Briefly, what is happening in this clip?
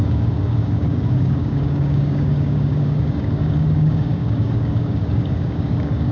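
A motor or engine running steadily at a low, even hum.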